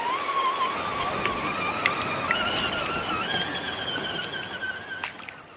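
Electric motor and gears of a 1:10-scale RC rock crawler whining, the pitch slowly rising as it drives on, over the splash of its tyres through shallow water and stones, with a few small clicks. The sound fades out near the end.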